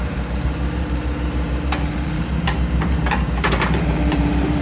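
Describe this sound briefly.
A JCB 86C-1 tracked midi excavator's diesel engine running steadily while its hydraulics move the boom and arm, with a tone that comes and goes as the hydraulics work. A few sharp knocks stand out.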